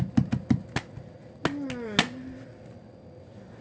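A quick run of five or six sharp clicks in under a second, made by a small hand-held object being worked, then two more single clicks about a second later.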